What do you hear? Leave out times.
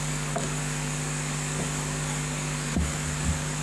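Steady electrical mains hum from the sound system.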